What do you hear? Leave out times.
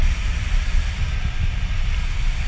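Rushing airflow of paraglider flight buffeting an action camera's microphone: a steady, heavy low rumble with no break.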